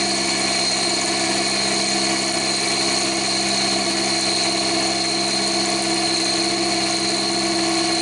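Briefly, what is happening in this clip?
Chinese mini lathe running steadily under power while a boring tool takes light cuts forming an internal cone in the spinning mandrel: a steady mechanical whine made of several fixed tones.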